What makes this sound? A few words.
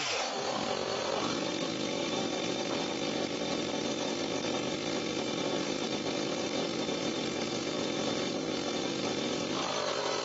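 chainsaw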